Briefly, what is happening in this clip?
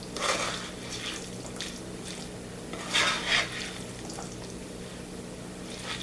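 Spoon scooping and scraping a wet bean, rice and corn burrito filling out of a bowl and spreading it on tortillas.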